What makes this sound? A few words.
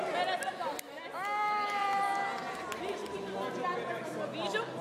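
singing voice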